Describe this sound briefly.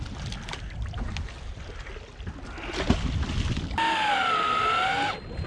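Wind and water noise aboard a small boat offshore, a steady rumbling wash.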